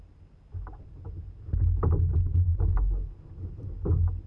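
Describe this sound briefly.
Knocks, bumps and water sloshing on a fishing kayak as the angler lands and handles a small hooked fish.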